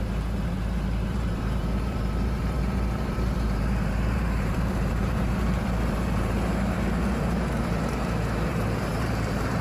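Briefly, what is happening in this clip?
Demag DF 65C tracked asphalt paver's diesel engine idling, a steady low-pitched hum.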